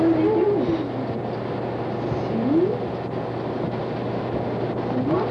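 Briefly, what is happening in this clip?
A steady low electrical hum over constant hiss from an old home-video recording.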